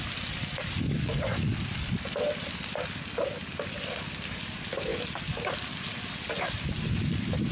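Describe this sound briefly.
Chicken liver sizzling as it fries in a non-stick pan, with scattered clicks and scrapes as it is stirred.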